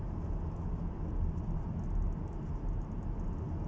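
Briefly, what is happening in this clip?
Steady low road and engine rumble heard inside the cabin of a 2017 Lexus petrol car driving along a highway.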